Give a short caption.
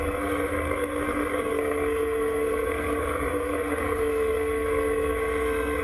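John Deere 2305 compact tractor's three-cylinder diesel engine idling steadily.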